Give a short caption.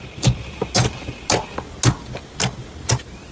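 Slime being pressed and squeezed by hand, giving dense crackling and clicking pops.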